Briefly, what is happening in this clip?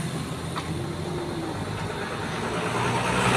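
Road traffic.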